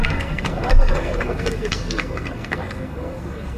Perugia, Italia - guys chilling on the green grass
guys speaking, birds, traffic
[XY: smk-h8k -> fr2le]